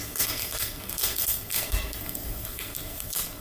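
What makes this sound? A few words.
card pack wrapper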